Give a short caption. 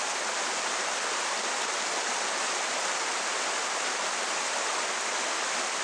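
A rocky mountain stream rushing over boulders in small cascades: a steady, unbroken rush of water.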